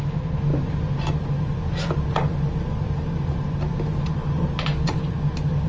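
Scattered small clicks of a screwdriver turning a screw into a sheet-steel enclosure panel, several close together about four and a half seconds in, over a steady low hum.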